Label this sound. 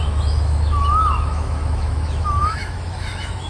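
junglefowl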